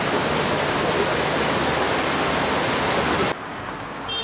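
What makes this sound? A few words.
noise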